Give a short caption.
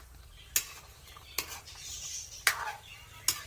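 A metal ladle stirring chicken stew in a metal wok, clinking and scraping against the pan many times at an irregular pace.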